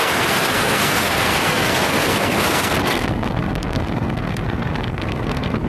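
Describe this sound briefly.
Wind buffeting the microphone of a phone filming from a moving motorcycle, over the motorcycle's engine and road noise.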